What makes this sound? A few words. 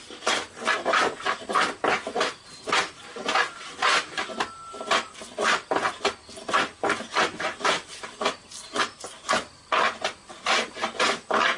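hand plane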